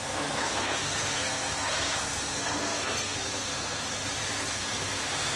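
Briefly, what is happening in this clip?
Hot-water pressure washer running steadily: an even hiss of the spray jet over a low machine hum.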